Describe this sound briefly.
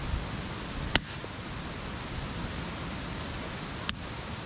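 Dry sticks snapping now and then as firewood is broken by hand, over a steady rushing background noise.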